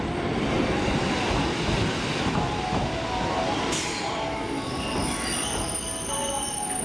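Kotoden (Takamatsu-Kotohira Electric Railroad) electric commuter train rolling into the station, its wheels rumbling on the rails. About four and a half seconds in, a high steady squeal of wheels and brakes sets in as it draws along the platform.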